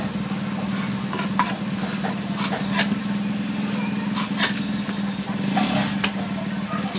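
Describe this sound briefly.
Knife scraping the scales off a panna fish on a wet wooden chopping block: a run of short, uneven scrapes and knocks over a steady low hum.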